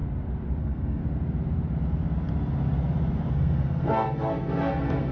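Norfolk Southern freight train's diesel locomotives approaching with a steady low rumble. About three and a half seconds in, the locomotive's air horn starts blowing a held chord that keeps sounding.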